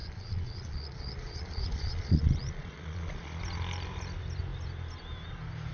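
Wind rumbling on the microphone while a bird calls in a rapid run of high chirps, about four a second, that stops about two and a half seconds in. There is a single thump at about the same point, then a few scattered high notes and a short warble.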